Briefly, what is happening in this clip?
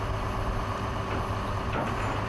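Rollback tow truck's engine running steadily at idle, a constant low drone with a fixed hum.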